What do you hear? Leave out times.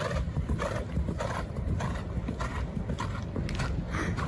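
Hoofbeats of a horse cantering on a sand arena surface, a running series of short thuds.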